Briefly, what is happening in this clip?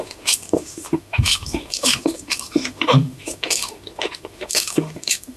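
Close-miked person eating, chewing and crunching food with many irregular sharp smacks and crunches.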